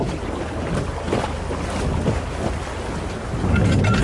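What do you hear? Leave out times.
Sailing yacht being floated off a roller trailer on a slipway: water sloshing around the hull and trailer, with small clinks and knocks.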